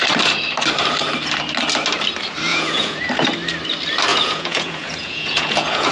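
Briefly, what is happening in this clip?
Hand tin snips cutting the corner of metal rake flashing: irregular snips and clicks as the blades shear the thin sheet metal.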